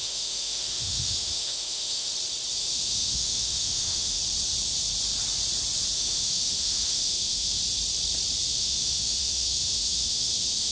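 Steady high-pitched insect chorus, an even hiss with no distinct calls, getting a little louder about two and a half seconds in.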